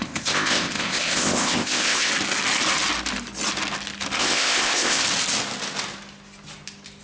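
Masking paper crinkling and crumpling loudly as it is pulled off a freshly lacquered scooter panel, dying down to quieter rustles about five and a half seconds in.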